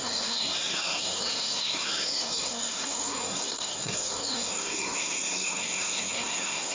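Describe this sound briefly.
Outdoor ambience.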